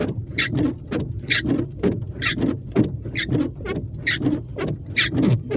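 Regular ticking inside a car, about two ticks a second, with every other tick sharper and higher, over a low steady hum.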